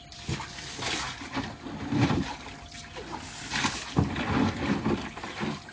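Muddy, sediment-laden water sloshing and splashing as a plastic tub is dipped into an IBC tote grow bed, lifted out full and emptied, several uneven surges a second or so apart. It is the old sediment being bailed out of the bottom of the bed.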